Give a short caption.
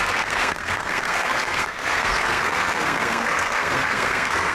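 Audience applauding steadily, welcoming a speaker to the podium, with a few faint voices underneath.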